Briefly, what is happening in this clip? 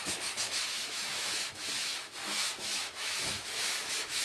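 A cloth scrubbed hard, back and forth, over the floor inside a laser cutter's cabinet: a fast, rasping rubbing.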